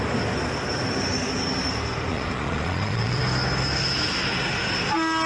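Diesel semi truck running as it turns, then near the end one long steady blast of its air horn.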